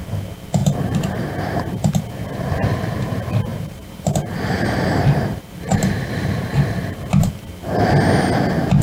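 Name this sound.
computer mouse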